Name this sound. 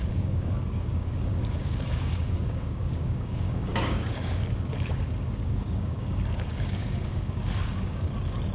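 rumble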